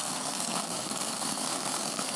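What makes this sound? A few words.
firework fountain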